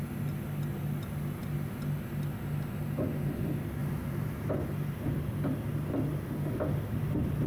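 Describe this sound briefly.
Air conditioner outdoor unit with a newly fitted three-phase compressor running with a steady mains hum, after the air has been purged from the lines.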